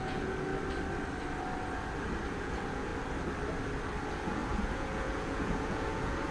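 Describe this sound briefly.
Nagoya Municipal Subway 3000 series armature-chopper electric train heard from on board, its motor tones rising in pitch as it picks up speed.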